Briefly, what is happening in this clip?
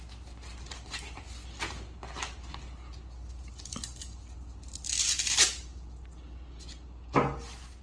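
A plastic packaging bag crinkling and tearing as it is opened and the plastic inflatable tube inside is pulled out and unfolded.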